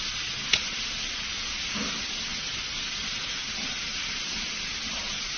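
Steady faint hiss with a single sharp metallic click a little under half a second in, from a Leatherman Surge multitool being handled as its blades and plier jaws are moved.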